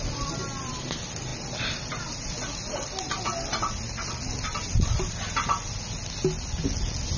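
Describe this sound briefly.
Chicken pieces sizzling on a wire grill over wood embers, a steady hiss.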